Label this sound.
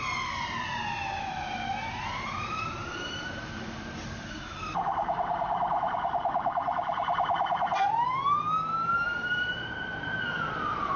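police siren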